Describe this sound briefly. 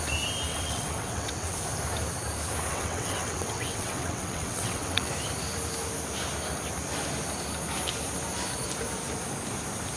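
Steady high-pitched insect chorus from the forest, with a few faint clicks.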